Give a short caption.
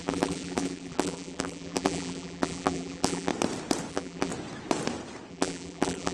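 Fireworks display.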